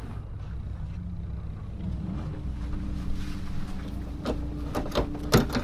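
Low rumble with a steady engine drone that comes in about one and a half seconds in, and several sharp clicks and knocks in the second half.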